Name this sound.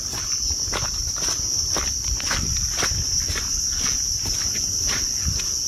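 footsteps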